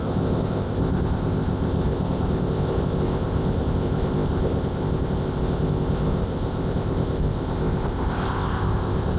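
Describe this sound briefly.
1969 Volkswagen Beetle's air-cooled flat-four running steadily on the move, with road and wind noise on the microphone.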